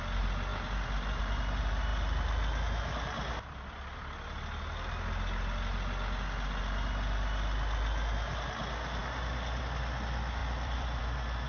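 Truck engine sound from remote-controlled model dump trucks as they drive: a steady low diesel-like rumble with a faint high whine gliding up and down. The sound drops suddenly about three and a half seconds in and builds up again.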